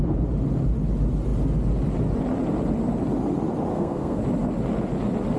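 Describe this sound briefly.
Wingsuit freefall: loud, steady wind rushing over the camera microphone as the flyer glides at speed.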